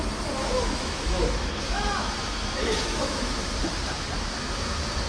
essen, rathaus galerie, entry to subway
Im Zugangsbereich zu den U Bahnen. Geräusche von Passanen, der Rolltreppenanlage und der Bodenreinigungsmaschine eines Reinigungsteams.
at the entrance to the subway station. souns of pasengers, the moving stairways and a cleaning machine
Projekt - Stadtklang//: Hörorte - topographic field recordings and social ambiences
Essen, Germany